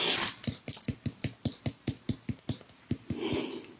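A rapid run of about a dozen light taps, roughly five a second, on an upturned miniature display base freshly flocked with static grass, knocking the loose excess fibres off. A short rustle of handling comes before the taps.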